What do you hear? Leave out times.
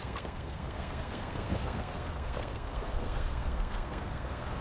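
Wind buffeting the microphone in a heavy, fluctuating rumble, over the wash of the sea.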